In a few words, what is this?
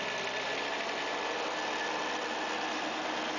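generator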